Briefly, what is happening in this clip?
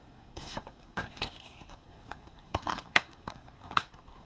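Plastic Blu-ray case and disc being handled: the disc is pressed onto the case's hub and the case is snapped shut, giving a run of sharp plastic clicks and snaps with short rustles between them.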